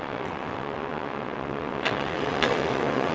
The leaning clock of Belfast which would have passers from the Lagan River or the City Centre, had very few people completing their government-issued daily activity. There were more cars and buses then there were people.